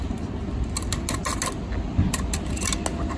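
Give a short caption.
Small plastic and metal clicks and taps as a diecast scale-model side-loader garbage truck's arm and toy trash cart are worked by hand.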